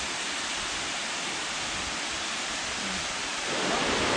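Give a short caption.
A tall three-tiered waterfall rushing over rock, a steady, even noise of falling water.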